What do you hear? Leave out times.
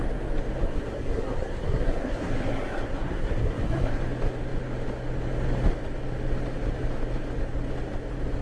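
Honda GL1800 Goldwing motorcycle cruising at a steady speed: a constant wind rush on the microphone over the even drone of its flat-six engine, with no change in pitch.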